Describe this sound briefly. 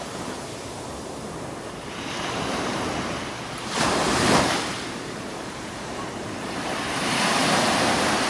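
Sea waves breaking and washing up onto a sandy beach.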